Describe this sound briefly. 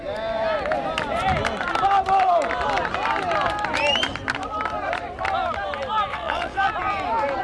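Many voices shouting and calling at once on a rugby pitch, players and touchline spectators overlapping so that no single words stand out.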